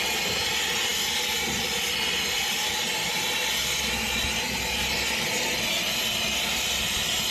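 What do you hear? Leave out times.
Brazing torch flame hissing steadily as it heats a brazed copper line joint on an air-conditioner compressor to sweat it apart.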